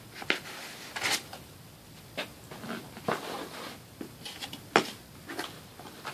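Scattered light clicks and taps with faint rustling between them, the sound of objects being handled and set down on a table; the sharpest click comes about four and a half seconds in.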